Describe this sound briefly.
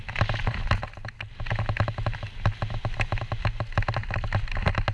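Trek Slash 29er mountain bike rattling and clattering continuously over a rough dry dirt trail at speed, a dense stream of clicks and knocks from tyres, chain and frame, with steady wind rumble on the camera's microphone.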